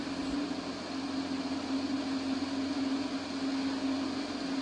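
Small single-engine propeller aircraft in cruise flight: a steady engine and propeller drone, one constant low hum under an even rush of air.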